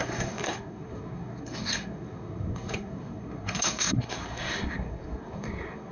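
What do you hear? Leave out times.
Handling noise of a plastic lid being lifted off an instant cup-ramen container and put down: rustling and a few sharp plastic clicks.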